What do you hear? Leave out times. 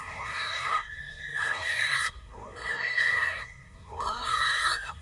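Ring-billed gulls calling.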